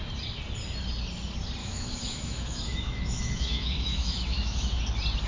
Via S. Francesco, Serra De Conti AN, Italia - giardini museo arti monastiche
Ambience with different birds, water dripping, some traffic from distance.
(xy: Sony PCM-D100)